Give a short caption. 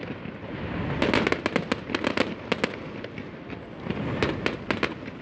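Fireworks display: a dense, continuous run of aerial shell bursts, bangs and crackling.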